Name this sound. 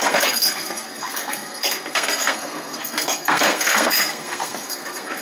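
treadmill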